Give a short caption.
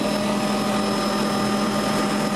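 Hughes 500D helicopter in flight, heard from inside the cabin: a steady drone of its Allison 250 turboshaft engine and rotor. There is a strong low hum with several steady whining tones above it, unchanging throughout.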